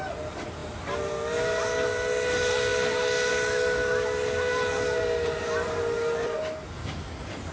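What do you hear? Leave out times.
Narrow-gauge steam locomotive blowing two long blasts on its steam whistle, each sounding several notes at once, over the steady rumble and clatter of the moving train.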